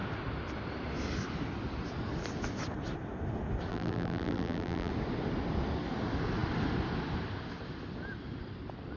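Ocean surf breaking and washing up the beach, mixed with wind buffeting the microphone. The rushing noise swells in the middle and eases a little near the end.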